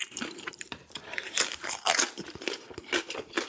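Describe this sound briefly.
Close-miked eating: wet chewing and crunching of pan-fried dumplings and kimchi.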